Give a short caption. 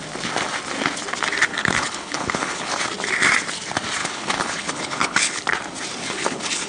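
Green-dyed reformed gym chalk block with a slight crust being crushed and crumbled by hand: irregular crisp crackles and crunches, with a few louder snaps.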